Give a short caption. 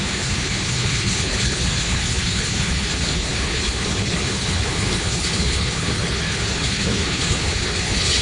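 A steady stream of water pours from an open brass ball valve and splashes into a partly filled plastic bucket. It is water being drained off a crane's gear oil sump. A steady low rumble runs underneath.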